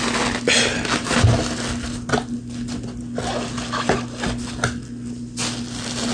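Bubble wrap crinkling as a wrapped air pistol is handled and put into a cardboard box, with one sharp thump about one and a half seconds in and a few light knocks after.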